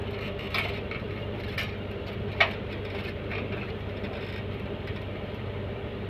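A steady low hum with a few short clicks or taps; the sharpest click comes about two and a half seconds in.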